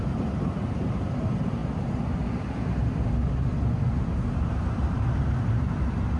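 Steady low rumble of road traffic: cars idling and creeping along the street. A short hiss cuts in near the end.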